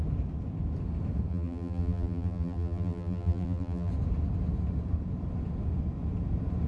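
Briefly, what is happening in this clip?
Steady low cabin rumble of an Airbus A380-841 rolling along the ground after landing.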